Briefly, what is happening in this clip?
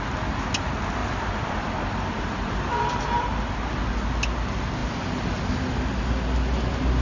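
Steady background rumble and hiss of a busy street-food stall.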